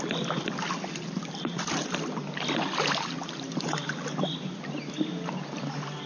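Oars working the water beside an inflatable PVC boat: splashing and dripping with scattered sharp knocks of the oars, the loudest a little under one and a half seconds in.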